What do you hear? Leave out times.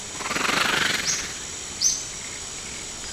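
Outdoor nature ambience.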